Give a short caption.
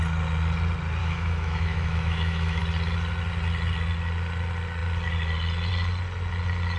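Diesel engine of a truck heavily loaded with sugarcane, pulling away across a field under load.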